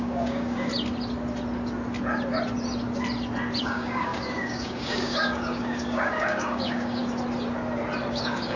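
Several dogs barking and yipping in an overlapping, irregular chorus, over a steady low hum.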